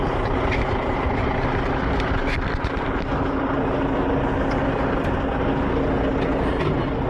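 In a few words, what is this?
truck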